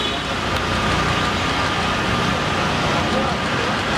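Steady street traffic noise mixed with indistinct voices.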